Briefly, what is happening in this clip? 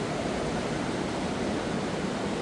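Steady rush of the Alcantara River's flowing water in the gorge, an even, unbroken noise.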